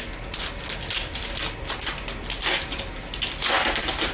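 A shiny foil wrapper of a trading-card pack being torn open and crinkled by hand: a run of quick crackles, with a louder burst about three and a half seconds in.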